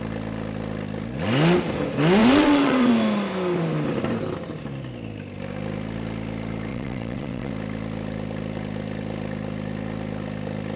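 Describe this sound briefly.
Porsche 996 911 Turbo S twin-turbo flat-six idling through a Soul Performance near-straight-pipe exhaust. It is blipped in two bursts.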